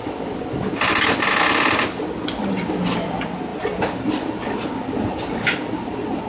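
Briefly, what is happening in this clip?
Scattered small clicks and knocks of plastic and metal parts of a ring light and tripod stand being handled during assembly.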